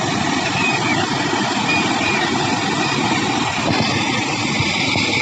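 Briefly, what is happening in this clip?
Water spilling steadily over a small masonry check dam (weir) and splashing into the channel below.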